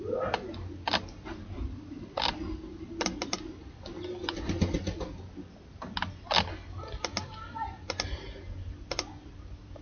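Irregular clicks and taps from a computer keyboard and mouse, a dozen or so scattered sharp clicks.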